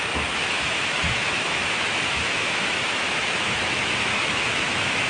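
Steady, even hiss with no other events.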